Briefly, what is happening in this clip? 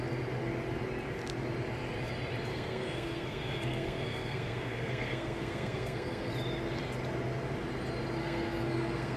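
A steady low mechanical hum under a constant rush of background noise, even throughout.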